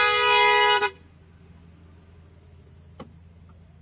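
Car horn held in one steady blast that cuts off about a second in.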